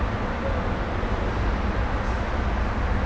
Former powerstation at Santral Istanbul
walking through the great halls of the former power station at Santral Istanbul.
Istanbul/Istanbul Province, Turkey